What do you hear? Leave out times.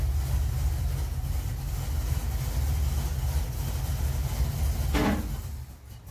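1951 Chevrolet 3100 pickup's engine idling steadily in a garage, a low, even running sound with a short break late on.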